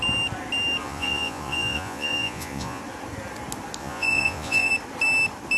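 Turn-signal beeper of a wireless bicycle turn-signal light set sounding a short high beep about twice a second while the indicator flashes. The beeping stops about two and a half seconds in and starts again, louder, a little under two seconds later.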